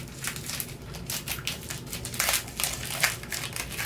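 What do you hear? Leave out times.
Foil wrapper of a Pokémon TCG booster pack being torn open and crumpled by hand.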